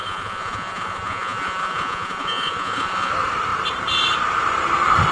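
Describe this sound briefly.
Congested street traffic heard from a motorcycle: engines running all around.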